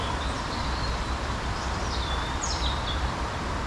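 Steady rush of river water with a low wind rumble on the microphone, and small birds chirping over it, with a couple of quick falling notes near the end.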